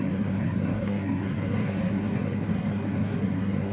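Microwave oven running at its 500 W setting: a steady, even hum.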